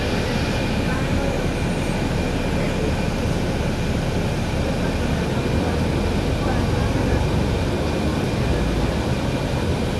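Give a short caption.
Inside a moving NABI 416.15 diesel transit bus.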